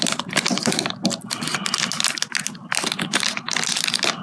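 Thin foil blind-bag wrapper crinkling and crackling in quick irregular bursts as fingers twist and pull at it, struggling to tear it open.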